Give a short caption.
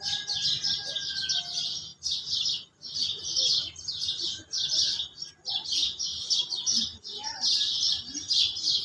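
Dawn chorus of many small birds chirping densely in rapid, overlapping bouts.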